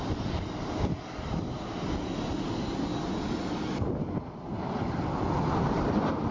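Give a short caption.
Airliner jet engines.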